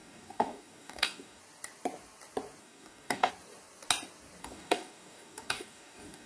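Steel spoon scooping thick ground coconut chutney out of a steel mixer jar into a steel pot: irregular clinks and taps of metal on metal, about a dozen, roughly one or two a second.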